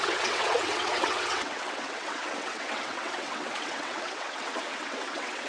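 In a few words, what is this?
stream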